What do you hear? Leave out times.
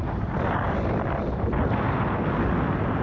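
Heavy wind buffeting on an action camera's microphone, mixed with the rushing hiss of a single water ski cutting across the water at towing speed. The rush swells and dips as the ski carves across the wake and throws spray.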